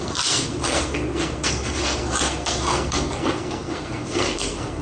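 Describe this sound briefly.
A person chewing crunchy food such as pork rinds and raw vegetables, with many sharp, irregular crunches throughout.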